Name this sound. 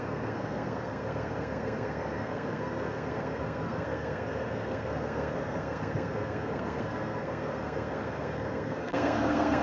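fire engine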